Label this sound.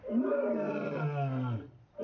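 lion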